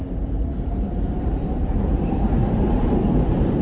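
Brussels metro train running, heard from inside the passenger car: a steady rumble of wheels and running gear that grows louder about halfway through as the train pulls out of the station into the tunnel.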